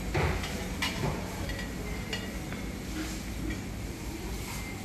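Restaurant dining-room ambience: a steady low hum with scattered clinks and knocks of crockery and glassware, the loudest knock under half a second in.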